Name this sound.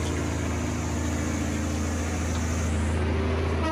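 dump truck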